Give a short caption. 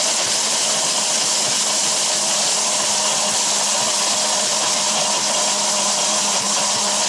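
Electric blender motor running flat out, its blades grinding dried turmeric pieces into powder: a loud, steady whirring that holds an even pitch.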